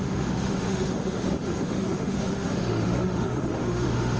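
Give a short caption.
Heavy vehicle's diesel engine running steadily close by, its revs shifting up and down slightly a few times.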